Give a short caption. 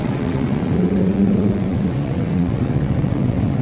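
Steady, loud mechanical rumble with a hiss over it, with no clear rhythm and no sudden events.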